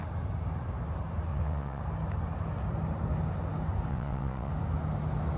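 A vehicle engine idling steadily, a low, even hum with no revving.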